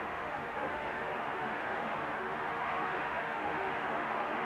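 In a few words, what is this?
crowd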